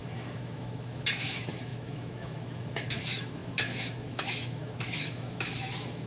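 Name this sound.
ladle stirring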